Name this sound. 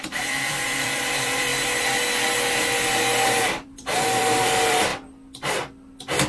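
electric motor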